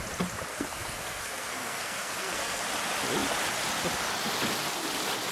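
River water rushing over a shallow riffle around a small boat running the current, a steady hiss that swells louder about two seconds in. A single light knock sounds near the start.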